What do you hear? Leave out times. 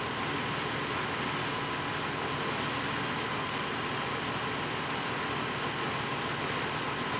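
Fire hose spraying water onto a burning car: a steady hiss of spray with a steady hum underneath.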